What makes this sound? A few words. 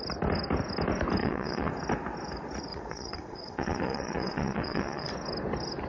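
fireworks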